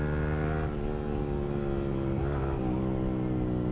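Yamaha R15 V3's single-cylinder engine running steadily under way, its note shifting slightly with the throttle about a second in and again around two and a half seconds in.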